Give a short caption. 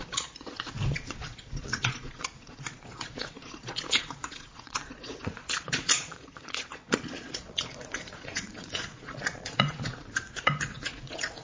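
Close-miked wet chewing and mouth sounds of people eating fufu with banga soup by hand: a steady run of irregular lip smacks, clicks and squelches.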